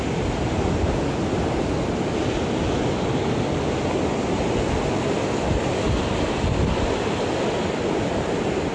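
Small sea waves washing over shallow rocks at the shoreline, a steady rush of surf, with wind buffeting the microphone.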